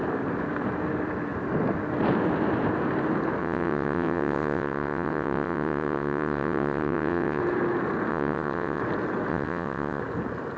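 Wind rushing over the microphone and tyre noise from a moving scooter, with a faint steady whine that rises slightly in pitch as it picks up speed. The noise dies down near the end.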